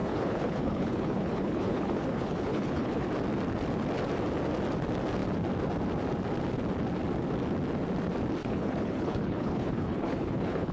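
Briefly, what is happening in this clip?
Steady rush of wind on a motorcycle-mounted camera's microphone at highway cruising speed, over the drone of the Honda CB1000R's inline-four engine running steadily.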